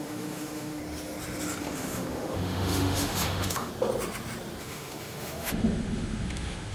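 Utility knife blade cutting along the edge of a piece of leather: faint scratching strokes, with a short click about four seconds in.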